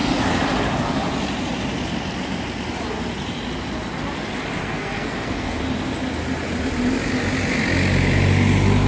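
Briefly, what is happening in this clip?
Car traffic on a town street: steady engine and tyre noise.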